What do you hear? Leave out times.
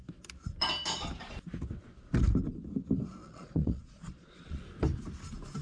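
Plastic clicks, knocks and scrapes as a dishwasher's pressure sensor assembly is worked out of its mount by hand.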